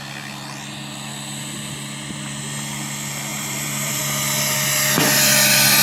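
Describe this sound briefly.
Electric Align T-Rex 700 flybarless RC helicopter flying a pass.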